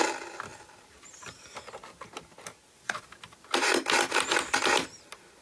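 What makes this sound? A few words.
radio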